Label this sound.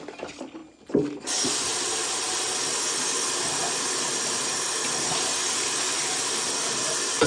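dishwashing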